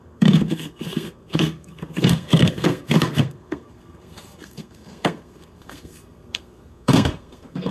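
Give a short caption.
Irregular rustling, crinkling and light knocks of dust, lint and dried chickpeas being handled and dropped onto a carpet, with no vacuum cleaner running.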